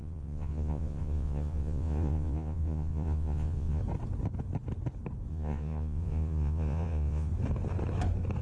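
Spinning reel being reeled in by hand, with irregular clicks and rustles from the reel and line, over a steady low rumble.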